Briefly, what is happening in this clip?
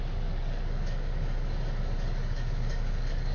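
MAN TGX 18.480's 12.4-litre straight-six diesel idling steadily just after a start, heard from inside the cab.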